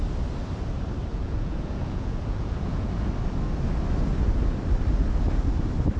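Wind rumbling steadily on the microphone over the wash of open-sea waves.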